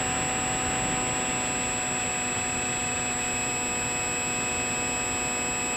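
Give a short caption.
Electric pusher motor and propeller of a Bixler 3 foam model plane, heard from the onboard camera in flight as a steady buzzing whine over wind rush.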